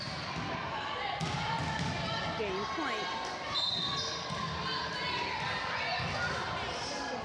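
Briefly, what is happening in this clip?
Volleyball being played in an echoing gym: ball hits and thuds over a constant murmur of spectators talking and calling out.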